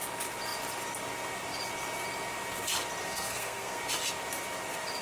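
Sheets of ink-coloured paper being handled and moved on a cutting mat: a few soft rustles and sharp taps, one about three seconds in and one near the end, over a faint steady hiss.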